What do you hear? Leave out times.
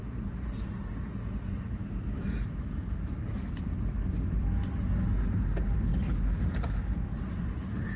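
Off-road vehicle's engine running under load as it drives through mud holes with the traction control off, heard from inside the cab. There is a heavy low rumble, with frequent knocks and clunks from the body and suspension jolting over the rough, muddy track.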